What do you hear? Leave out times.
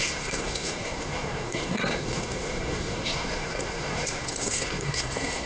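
Small kitchen knife slitting green chillies lengthwise in the hand over a ceramic bowl: faint scattered clicks and scrapes.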